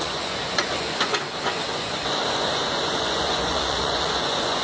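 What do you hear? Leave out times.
Steady rushing of a blacksmith's fire under forced air, with frequent small crackles and clicks.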